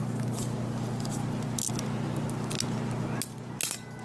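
Handling noise of a phone camera on the move: a few scattered sharp clicks, and two louder clicks in quick succession near the end, over a steady low hum that drops away just before them.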